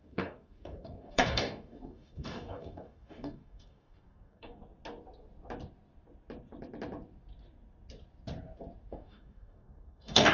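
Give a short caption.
Table football game in play: an irregular run of sharp plastic-and-metal knocks as the figures strike the ball, the ball hits the table walls and the rods are jerked.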